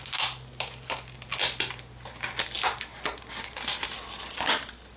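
Duct tape being peeled off the edges of a stretched canvas in a series of short crackling rips, the loudest about half a second in and near the end.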